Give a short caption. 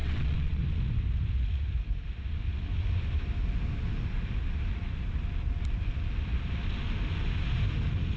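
Wind buffeting a camera microphone on a paraglider in flight: a steady low rumble.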